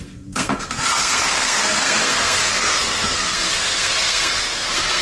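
Compact tractor engine running with a steady low hum. About half a second in, a sharp click is followed by a loud rushing noise that swells and then holds.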